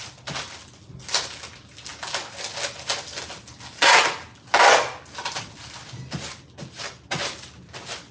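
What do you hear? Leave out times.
Clothes rustling as garments are handled and folded, a run of short irregular swishes.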